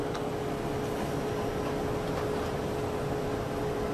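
Steady machine hum with a steady mid-pitched tone: room tone of a lab with instruments running.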